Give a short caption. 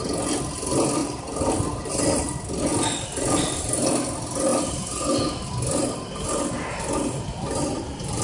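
Pulian JWS 260 stainless-steel processing machine running with a rattling mechanical sound while dried plant material is fed into its hopper.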